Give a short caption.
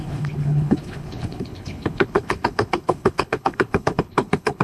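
Hammer blows and a cordless impact driver driving screws into pine roof boards, heard as sharp knocks and runs of rapid clicking that stop and start, with brief pauses between.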